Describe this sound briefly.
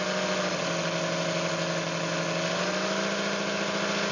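Evolution 160 radial model-aircraft gasoline engine running on a test stand with its throttle worked by radio.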